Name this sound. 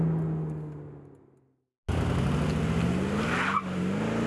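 car engine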